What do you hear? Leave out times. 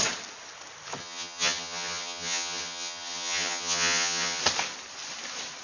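Rustling and sharp snaps of brush and twigs as someone moves through dense forest undergrowth.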